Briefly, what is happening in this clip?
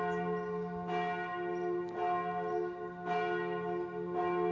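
Church bells of St. Leonhard's in Basel ringing a full peal.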